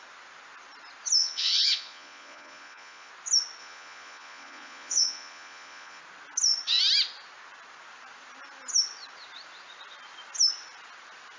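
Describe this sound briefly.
Small songbirds calling.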